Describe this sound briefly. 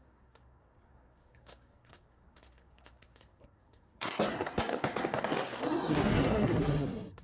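Electric arc from a thin steel wire shorted across 24 volts from two 12-volt car batteries in series, struck against a steel strip: a few light clicks as the wire taps the strip.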